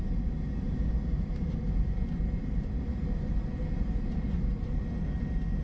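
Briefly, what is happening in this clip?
Jet airliner's engines running at high power with a steady high whine, over a heavy rumble from the wheels on the runway, heard inside the cabin during the takeoff roll.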